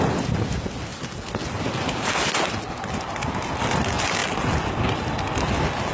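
Strong sea wind buffeting the microphone over rough open water, with waves washing. Two short, louder rushes come about two and four seconds in.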